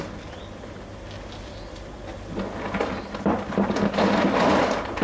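Heavy-duty plastic storage tubs and filter matting being handled: a run of clattering knocks and scrapes of hard plastic. It starts about halfway through and grows louder near the end.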